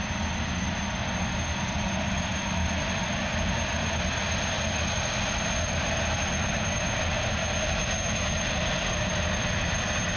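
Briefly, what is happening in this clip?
Jetfoil high-speed ferry's gas turbines running as it leaves the harbour.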